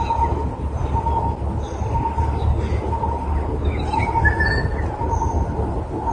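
Birds calling: a short note repeated every half second or so, with gaps, and a few brief high chirps, over a low steady rumble.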